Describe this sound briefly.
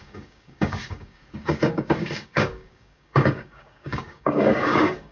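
Tins and storage boxes knocking and scraping on wooden shelves as they are handled: a string of separate knocks and clatters.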